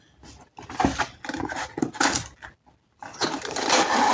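A cardboard product box handled on a wooden table: a few short taps and scuffs, then a little over three seconds in a steady rubbing scrape of cardboard as the white inner box is slid out of its printed sleeve.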